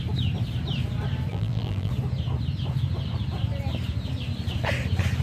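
Birds chirping: a steady run of short, high, falling chirps, about three or four a second, over a steady low hum.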